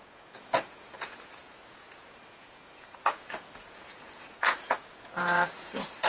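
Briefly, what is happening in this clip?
Paper and a plastic Fiskars paper trimmer being handled.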